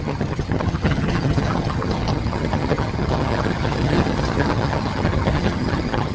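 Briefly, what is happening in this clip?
Mountain bike rolling over a rough, rocky trail: a constant rattle and clatter of tyres and frame.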